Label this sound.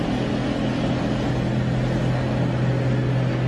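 boring mill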